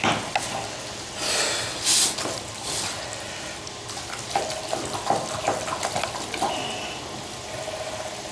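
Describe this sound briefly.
Hands squishing and kneading a moist chard filling in a plastic bowl, with soft scrapes and small clicks against the bowl.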